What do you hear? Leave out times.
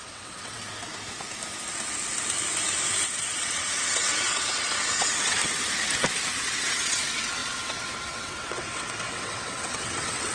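HO scale model train, a Bachmann Santa Fe EMD F7 locomotive pulling cars, running around a loop of track: a small electric motor whining, wheels rattling and clicking on the rails.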